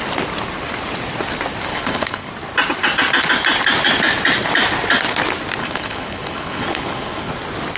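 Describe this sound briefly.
Footsteps and brushing through dry leaf litter and twigs on the forest floor, scattered crackles and snaps.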